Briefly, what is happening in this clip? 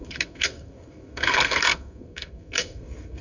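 9mm cartridges being thumbed one at a time into an MP5-pattern stick magazine: irregular sharp clicks as each round seats.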